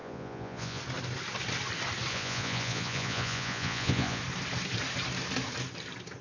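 Tap water running into a sink and over diced pieces in a plastic colander as they are rinsed. The water comes on about half a second in and stops near the end.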